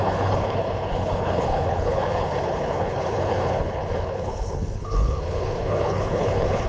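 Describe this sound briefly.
Shantui crawler bulldozer's diesel engine running steadily under load as its blade pushes stone and soil.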